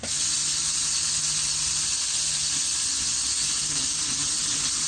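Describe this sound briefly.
Microace N-gauge 783 series model train running past on its track: a steady hissing whir of motor and wheels.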